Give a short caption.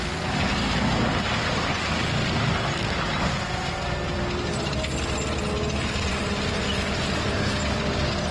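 A heavy equipment engine running steadily, working under load, its pitch drifting up and down.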